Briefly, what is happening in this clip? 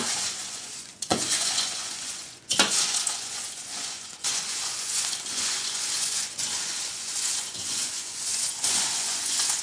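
Dry fried corn flakes crackling and rustling as they are tossed and mixed by hand in a steel bowl.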